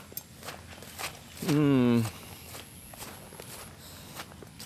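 Footsteps of a person walking through grass, a scatter of soft steps and rustles. About two seconds in, a single short drawn-out voice sound, slightly falling in pitch, stands out above them.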